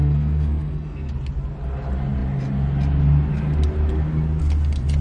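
Car engine idling, heard inside the cabin as a steady low hum, with a few soft clicks of chewing.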